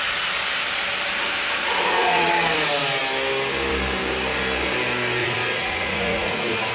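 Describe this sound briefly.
Grinder with a cutoff wheel cutting through the rusted sheet-metal cowl lip of a 1968 Chevy C-10, its steady whine sagging and wavering in pitch as the wheel bites into the metal.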